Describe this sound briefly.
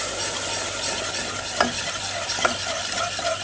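Milk pouring into a hot butter-and-flour roux for béchamel, sizzling as a spatula stirs and scrapes it around the pot.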